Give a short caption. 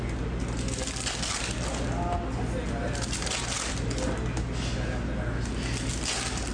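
Foil trading-card pack wrappers crinkling and cards being handled and shuffled into stacks, in irregular bursts of rustling, over a steady low hum.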